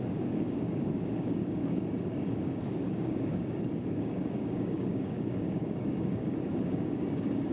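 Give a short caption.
Steady in-flight cabin noise inside an Embraer ERJ-195 jet airliner: an even, low rush from its turbofan engines and the air streaming past the fuselage, with a few faint ticks.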